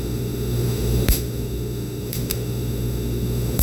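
Bic BU3 retractable ballpoint pen clicking as its retract mechanism is worked: two sharp clicks about two and a half seconds apart, with a softer quick double click between them, the tip pushed out by the plunger and let back in by the side release button.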